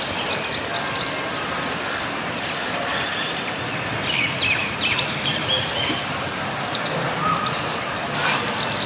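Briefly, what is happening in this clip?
Steady outdoor background hiss with small birds chirping.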